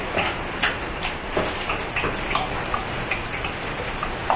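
Irregular light clicks and ticks, a couple a second, over a faint low hum.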